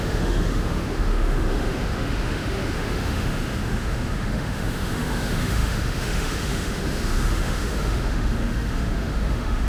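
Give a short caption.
City street traffic at night.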